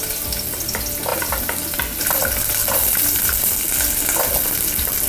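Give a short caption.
Onions and garlic sizzling in hot cooking oil in a saucepan, stirred with wooden chopsticks that knock now and then against the pot.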